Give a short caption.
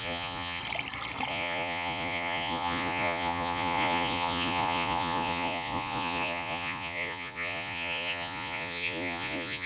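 A water whirlpool swirling and draining down a hole in a tank.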